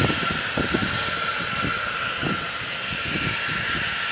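Jet engines of a Boeing 737-800 (CFM56-7B turbofans) as the airliner rolls along the runway after landing: a steady high whine over hiss and an uneven low rumble, slowly fading.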